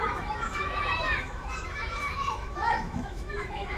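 Several children's voices talking and calling out over one another during an outdoor game.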